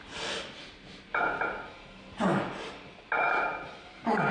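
Barbell bench press reps: the iron weight plates clink and rattle on the bar with each rep, about once a second, each rep with a forceful exhale from the lifter.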